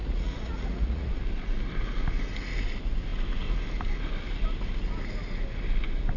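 Wind rumbling over an action camera's microphone while skiing, with the steady hiss of skis sliding over chopped-up piste snow and a few light clicks near the end.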